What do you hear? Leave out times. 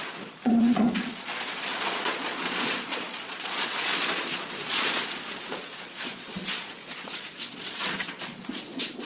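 Large sheets of brown craft paper rustling and crackling as they are handled and spread on a hard floor, with shuffling feet.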